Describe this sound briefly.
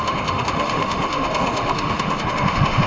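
Small engine of a motorized outrigger fishing boat running steadily, a fast even beat with a steady hum.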